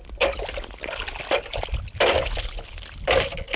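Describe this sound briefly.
Water splashing and wet scraping on ice in several irregular bursts as a small northern pike is lifted out of an ice-fishing hole and handled on the ice.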